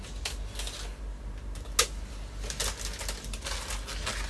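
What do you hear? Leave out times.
Spring greens being torn and shredded by hand: irregular crisp leaf rustling and stems snapping.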